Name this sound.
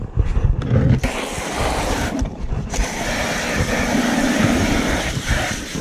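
running water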